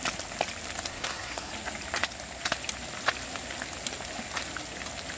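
Small river fish deep-frying in hot oil: a steady sizzle with irregular crackling pops.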